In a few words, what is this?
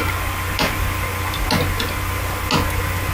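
screwdriver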